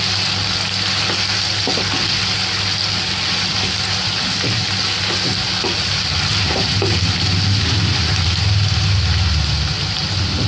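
Chopped garlic, whole dried red chillies and sliced onion sizzling steadily in hot oil in a non-stick pan while a spatula stirs them, with a few light scrapes. The garlic and chillies are frying toward dark brown. A low steady hum runs underneath.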